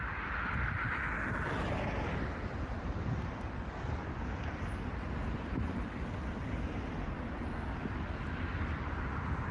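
City street traffic, a steady wash of passing vehicles with a constant low rumble; it swells louder for about a second and a half near the start.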